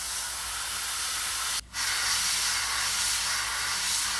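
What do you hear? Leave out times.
Compressed air hissing from an air-compressor blowgun aimed at a 3D printer's nozzle, blowing on the freshly laid plastic for extra part cooling.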